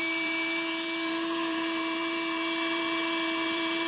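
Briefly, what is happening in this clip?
Two battery-powered electric boat pumps, a Bravo BST 800 and a Bravo BTP 12 Digital, switched on to deflate the boat's tubes. One pump's turbine spins up at once with a rising whine.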